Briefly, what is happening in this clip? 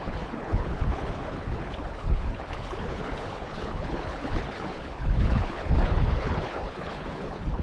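Fast-flowing river water rushing around a canoe, with wind buffeting the microphone.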